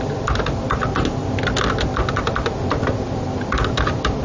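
Typing on a PERQ workstation keyboard: irregular key clicks begin about half a second in, stop briefly a little past the middle, then resume. A steady low hum runs underneath.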